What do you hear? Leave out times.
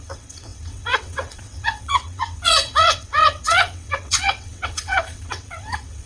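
Newborn miniature schnauzer puppy squeaking and whimpering during syringe feeding.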